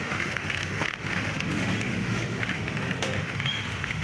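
Steady noise of a heavy rainstorm, rain pouring down without a break.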